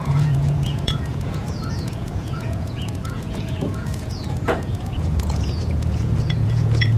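Small birds chirping over and over in short falling chirps, with a few clinks of chopsticks against a porcelain bowl while eating: a sharp clink about half a second in, a duller knock midway, and another clink near the end.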